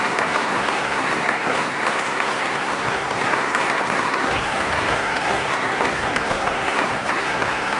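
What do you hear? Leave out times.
Audience applauding: dense, steady clapping from a large seated crowd.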